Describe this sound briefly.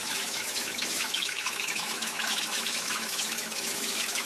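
Kitchen faucet running steadily into a stainless steel sink, the stream splashing over a whole gutted sea bass as hands rinse the leftover blood out of its belly cavity.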